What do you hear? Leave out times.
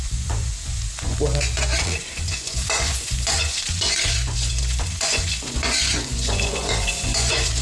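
Silkworm pupae poured into a hot, dry, salted wok and stirred, sizzling as they dry-roast.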